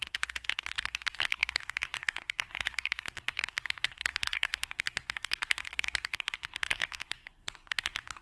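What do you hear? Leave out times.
Fast continuous typing on an AS65 prototype 65% mechanical keyboard with lubed Aniya R2 switches and GMK Wasabi keycaps, giving a dense stream of keystroke clacks.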